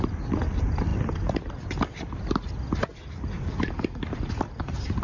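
Tennis rally on a hard court: sharp pops of racket strings striking the ball and the ball bouncing, among lighter taps of sneaker footsteps. The loudest strike comes about three seconds in.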